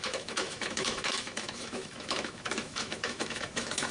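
Hand tools working a nut and bolt on a lawn mower deck while the belt cover's lower fastener is undone: a run of irregular light clicks and ticks, a few a second.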